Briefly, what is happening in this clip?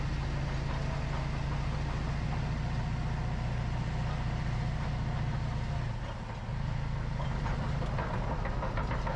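CAT D11 bulldozer's diesel engine running steadily under load as the dozer pushes dirt with its blade, a deep, continuous drone.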